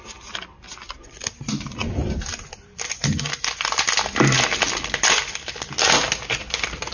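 A baseball card pack wrapper crinkling and tearing as it is ripped open, a run of crackly rustles that is loudest a little past the middle.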